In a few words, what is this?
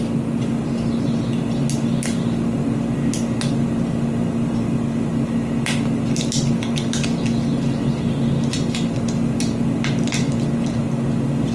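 butter packet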